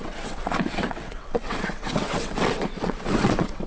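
Irregular rustling and light knocks as a compact bicycle pressure washer is pushed into a waterproof storage bag.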